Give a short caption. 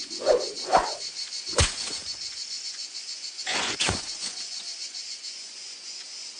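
Steady high chirring of insects.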